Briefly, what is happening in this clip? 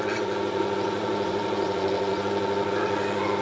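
Bench drill press motor running steadily as a small bit is fed slowly into an aluminium heatsink, with a few short knocks.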